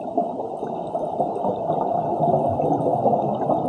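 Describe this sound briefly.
Muffled underwater ambience picked up by a camera submerged in the sea.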